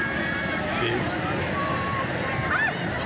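Crowd chatter: many voices, children's among them, calling and talking over one another, above the steady low running of a vehicle.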